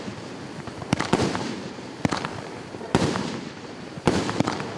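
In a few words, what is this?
fireworks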